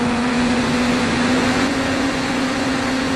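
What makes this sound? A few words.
rc plane motor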